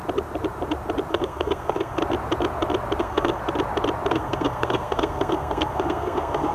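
Sonoline B fetal Doppler's speaker giving out a fast, even, rhythmic pulsing: a puppy's heartbeat picked up through a pregnant dog's belly.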